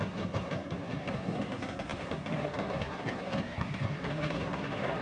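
Trabant 601's two-stroke two-cylinder engine running as the car pulls away, with a rapid, even pulsing beat.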